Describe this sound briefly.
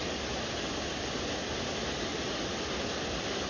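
Small waterfall cascading over rocks into a pool, a steady rush of water.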